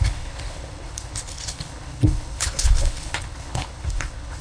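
Baseball trading cards being handled and sorted by hand: faint slides and light clicks, with one sharper tap a little over two seconds in.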